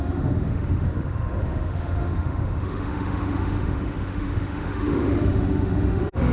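Goldfish high-performance motorboat's engines running steadily at speed: a continuous low engine drone mixed with the rush of water and wind. The sound cuts out for an instant near the end.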